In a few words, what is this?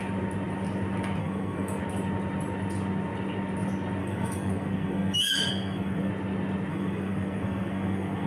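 parrot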